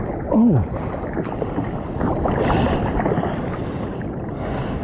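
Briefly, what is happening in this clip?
Seawater sloshing and lapping against a bodyboard close to the microphone as the rider paddles by hand, with wind buffeting the microphone.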